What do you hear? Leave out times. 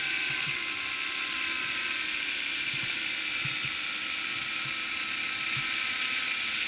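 Electric 450-size RC scale MD 500 helicopter flying.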